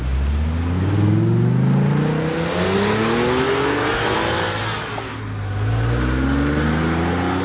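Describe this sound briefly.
Sports and muscle car engines passing one after another.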